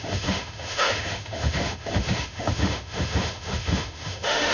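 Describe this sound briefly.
Chickens.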